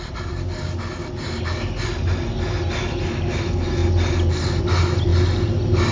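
A man breathing hard in short gasping breaths, two or three a second, over a low steady drone that slowly grows louder.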